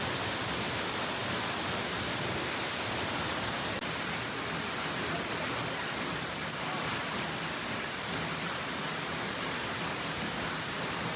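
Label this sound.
waterfall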